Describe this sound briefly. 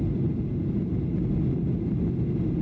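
Steady cabin noise of a jet airliner in flight, heard from inside at a window seat: an unchanging low rumble of engines and rushing air.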